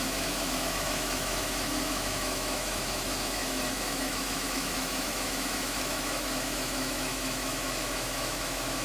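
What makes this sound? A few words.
belt sander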